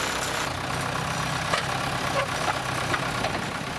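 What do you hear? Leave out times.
1970 Case 350 crawler loader's engine running steadily at low revs.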